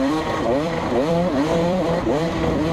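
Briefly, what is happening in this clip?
KTM 250 SX two-stroke motocross bike racing.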